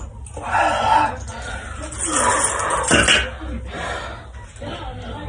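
A man's breathy vocal sounds, exhales and murmured noises, from exertion during a resistance-band set. A sharp click comes a little over two and a half seconds in.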